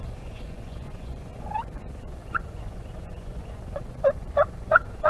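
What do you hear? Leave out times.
Wild turkey calling: a couple of single notes.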